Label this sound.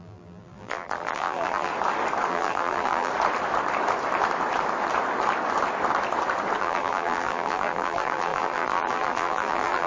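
applause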